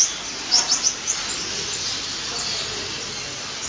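Red-handed tamarin calling with very high-pitched sounds: quick short chirps, then three thin arched whistles in the second half.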